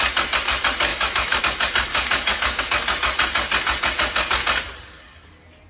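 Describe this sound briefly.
A Nissan SR-series inline-four is turned over on its starter motor with the ignition disabled, so it cranks without firing.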